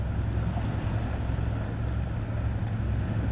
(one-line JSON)
{"title": "late aftrenoon sea, Novigrad - while reading, silently", "date": "2014-07-17 19:49:00", "latitude": "45.32", "longitude": "13.55", "timezone": "Europe/Zagreb"}